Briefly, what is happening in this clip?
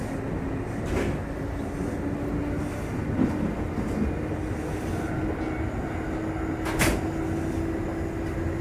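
Kintetsu 2610-series electric train heard from inside a motor car as it pulls away and accelerates.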